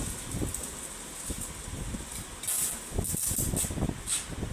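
Stick arc welder striking short tack welds on a metal chair frame: a few brief bursts of arc crackle, starting a little under three seconds in, over low knocks from handling the chair.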